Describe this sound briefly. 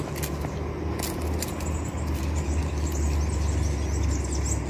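Kayak being paddled down a river.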